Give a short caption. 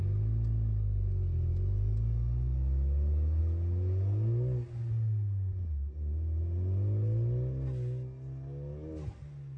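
Ford EcoBoost turbocharged engine pulling hard through several bursts of acceleration, its note climbing and dropping back at each shift or lift-off, with sharp turbo blow-off valve releases at those moments. Heard from inside the car.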